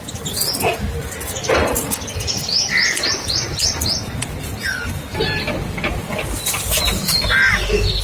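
Birds chirping with short, high notes, including a quick run of several notes about two and a half seconds in; a sharp click near the end.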